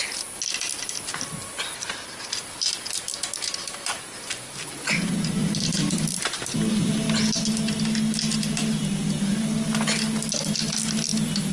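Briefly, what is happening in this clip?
Hand tools clicking and clinking on the cylinder head bolts of a BMW M52 engine as a wrench turns each bolt a further 90 degrees in the angle stage of head-bolt tightening. A low steady hum comes in late on.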